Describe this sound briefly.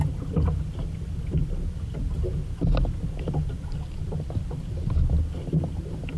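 Water slapping against the hull of a drifting fibreglass skiff, with a low wind rumble on the microphone and scattered small knocks on the boat.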